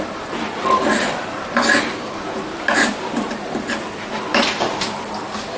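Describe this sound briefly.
Kitchen knife cutting raw chicken breast on a bamboo cutting board.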